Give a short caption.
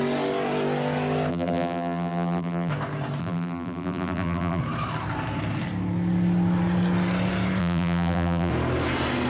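Engines of several stock pickup race trucks running hard around an oval, their overlapping engine notes rising and falling as the trucks lap past.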